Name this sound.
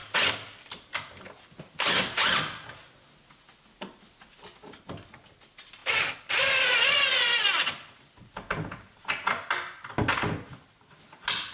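cordless driver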